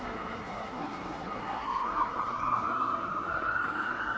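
Electric double-deck train's traction motors whining, the pitch rising steadily as the train picks up speed.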